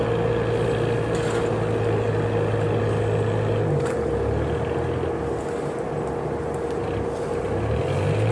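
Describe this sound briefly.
Fishing tug's inboard engine running at low speed, its pitch rising and falling several times as the throttle is worked to ease the boat in to a dock.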